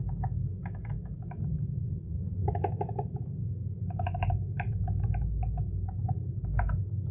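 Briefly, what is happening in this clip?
Typing on a Lofree 1% transparent mechanical keyboard: runs of keystrokes clicking in quick clusters with short pauses between them, over a steady low rumble.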